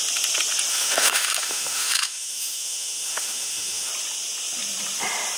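Camera being handled and set down, a few sharp clicks and knocks in the first two seconds, then a steady high hiss of outdoor background.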